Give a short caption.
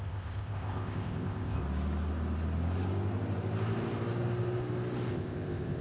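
Speedboat engine running low and steady.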